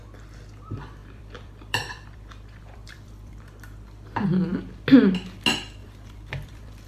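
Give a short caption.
Close-up chewing of crisp fresh raw vegetables with pork larb.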